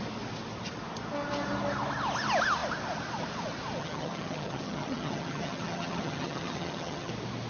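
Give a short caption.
Film soundtrack of a city street: steady traffic-like ambience under a low held hum.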